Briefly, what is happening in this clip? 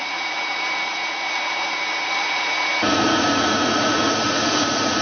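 TIG welding arc from a Harbor Freight Titanium Unlimited 200 inverter welder, hissing steadily with a faint electrical whine while silicon bronze rod is brazed onto thin 16-gauge steel tubing.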